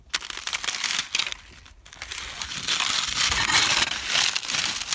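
Loud crackling and crinkling of a thin disposable plastic bowl flexing in a hand close to the microphone. It comes in two stretches with a short break about two seconds in.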